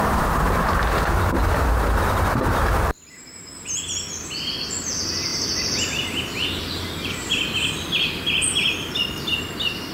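Wind buffeting the microphone outdoors, with a few clicks, cuts off abruptly about two and a half seconds in. Songbirds then sing over quiet ambience: many short high chirps and rapid trills, overlapping.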